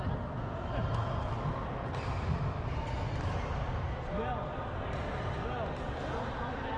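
Voices of several people talking at once in a large sports hall, with occasional short knocks.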